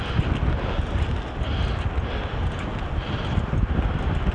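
Wind buffeting the microphone over the steady rumble of a vehicle driving along at road speed.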